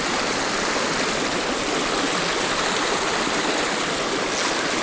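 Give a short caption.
Small mountain stream running steadily, an even rush of flowing water.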